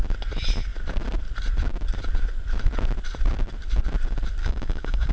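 Horse's hooves striking a leaf-covered dirt trail at a steady gait, heard from a camera on the rider, with wind rumble on the microphone.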